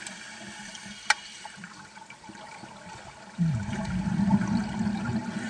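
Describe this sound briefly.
Scuba breathing heard underwater.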